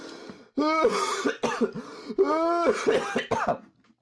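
A person in a hard coughing fit, with two loud runs of coughs.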